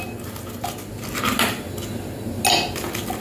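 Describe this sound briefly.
Ice cubes dropped one at a time into a cut-glass tumbler, each landing with a sharp clink that rings briefly.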